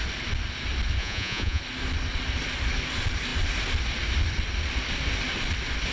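Sea-Doo jet ski running at speed across choppy sea, its engine and water noise heard through heavy wind buffeting on the camera microphone.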